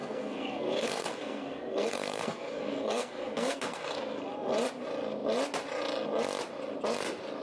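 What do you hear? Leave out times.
Car engine revving hard with tyres squealing as it spins donuts in a burnout.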